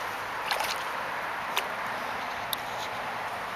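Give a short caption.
Stream water running over rocks, a steady rush.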